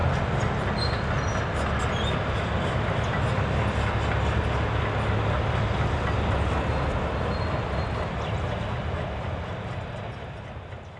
allotment, Neukölln, Berlin - demolition of Magna factory
sounds of demolition of former CD factory Magna, from a distance. the factory lies within the route of planned A100 motorway.
(SD702, AT BP4025)